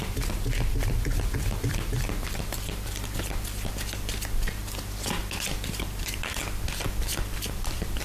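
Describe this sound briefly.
Oracle cards being shuffled by hand: a quick, uneven run of soft card flicks and slaps.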